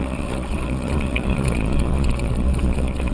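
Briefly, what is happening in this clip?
Steady rumble of bicycle tyres rolling on a tarmac path, mixed with wind on the microphone as the bike rides along.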